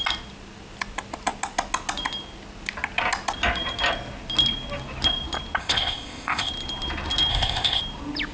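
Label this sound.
budgerigar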